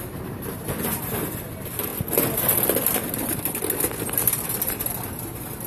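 Busy street crowd ambience: a steady hubbub of indistinct voices and movement from people walking close by, busier from about halfway through.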